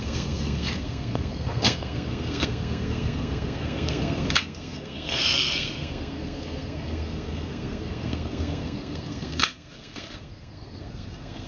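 Leafy branches of a waru sapling being handled, with a short rustle about five and a half seconds in, over a low steady rumble. Three sharp clicks come about one and a half, four and a half and nine and a half seconds in, the last the loudest.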